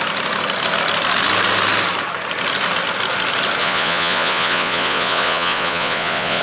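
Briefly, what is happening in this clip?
Modified two-wheel-drive pulling truck's engine idling under a steady hiss.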